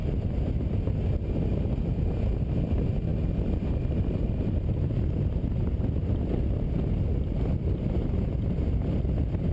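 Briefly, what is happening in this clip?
Steady wind rush on a motorcycle-mounted camera's microphone at cruising speed, with the KTM 990's V-twin engine running evenly underneath.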